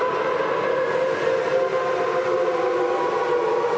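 Industrial sublimation rotary heat press running: a loud, steady mechanical whine of several held tones over a constant noise.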